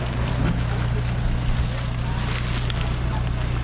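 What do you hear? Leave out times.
An off-road 4x4's engine running steadily at low revs, with a few brief knocks and rattles.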